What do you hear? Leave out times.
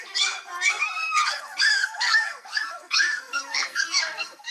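A litter of Wirehaired Pointing Griffon puppies yipping, squealing and growling as they tussle, many short high-pitched calls overlapping one another.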